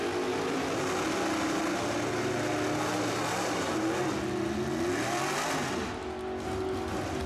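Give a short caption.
V8 gasser drag cars, a 1957 Chevy and a Chevy II Nova, revving loudly at the starting line and launching down the strip. The engine pitch climbs again and again as they accelerate through the gears.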